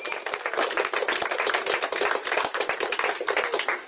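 A small group of people applauding, a dense, steady patter of hand claps.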